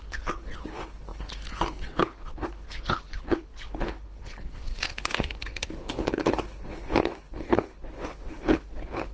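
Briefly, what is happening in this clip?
Mouthfuls of matcha shaved ice being bitten and chewed, a close, continuous run of rapid crunches.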